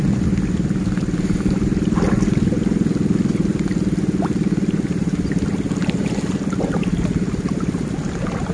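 A steady low engine hum, strongest in the first half and easing off toward the end, with a few faint small water sounds and a sharp click near the end.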